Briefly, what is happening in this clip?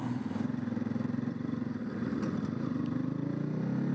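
Bajaj Pulsar NS motorcycle engine accelerating hard during an overtake.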